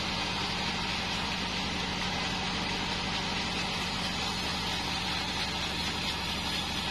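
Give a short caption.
Vertical bandsaw mill running steadily as a thin Bayur log is fed through the blade, a continuous machine hum under the hiss of the cut.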